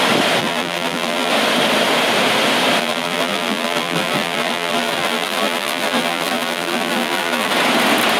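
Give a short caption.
Heavy rain pouring down steadily, a dense even hiss.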